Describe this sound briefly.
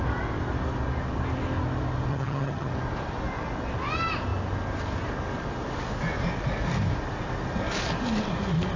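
A steady low hum and rumble.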